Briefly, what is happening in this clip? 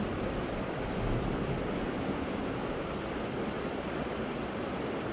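Creek water rushing over a rocky riffle: a steady, even rush of whitewater.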